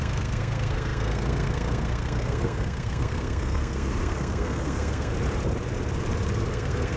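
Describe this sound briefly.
Racing go-kart engine running at speed, heard from the kart itself with heavy wind rumble on the microphone throughout.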